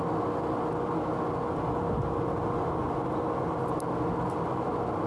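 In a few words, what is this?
background hum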